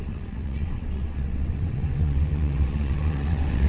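Low, steady rumble of a car driving in city traffic, heard from inside the cabin.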